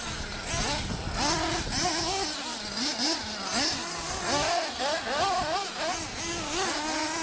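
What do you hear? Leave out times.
Two Thunder Tiger ST-1 radio-controlled stadium trucks running, their engines revving up and down constantly as they are driven hard across grass and dirt.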